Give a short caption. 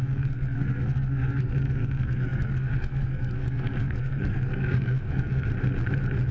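Steady engine and road noise heard inside a moving car's cabin: a constant low drone with a fainter steady hum higher up, unchanging throughout.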